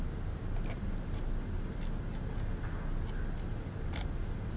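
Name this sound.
computer clicks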